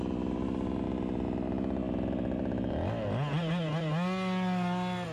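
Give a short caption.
Two-stroke petrol engine of a large-scale RC car running steadily.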